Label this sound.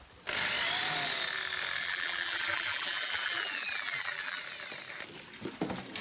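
power tool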